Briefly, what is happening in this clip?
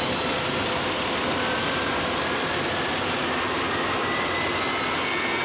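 Boeing 737-200's Pratt & Whitney JT8D turbofan engines running on the ramp with a loud jet roar.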